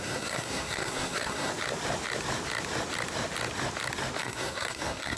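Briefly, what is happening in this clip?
Sycamore bow drill.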